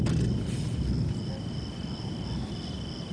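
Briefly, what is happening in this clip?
Crickets trilling: two high, steady trills.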